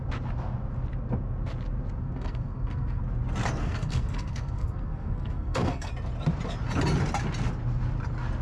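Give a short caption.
Scrap being unloaded by hand from a pickup truck's bed and tossed down, landing in about six sharp impacts with smaller knocks between, over a steady low hum.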